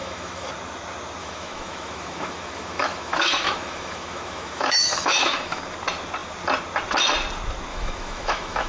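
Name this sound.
fly press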